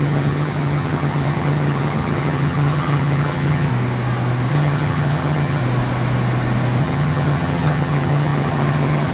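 Stationary Red Line electric commuter train standing with its doors open, its air-conditioning and onboard equipment giving a steady low hum over an even whir.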